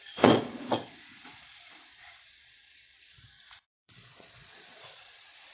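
Banana-and-oat pancakes frying in hot coconut oil in a frying pan: a steady sizzle with fine crackling. Two sharp knocks sound about half a second and a second in, and the sound cuts out briefly a little before two-thirds of the way through.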